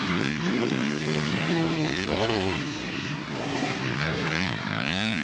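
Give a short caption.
Several 250cc motocross bikes racing together, their engines revving up and dropping off again and again as they take the jumps.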